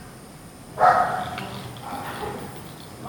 參贊堂, Puli, Taiwan - Bats sound
Bats sound。
Zoon H2n (XY+MZ), CHEN, SHENG-WEN, 陳聖文
24 October 2015, 17:30